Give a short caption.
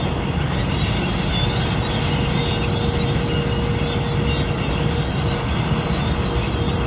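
A large flock of birds calling and chirping together in a dense, continuous chatter over a low steady rumble.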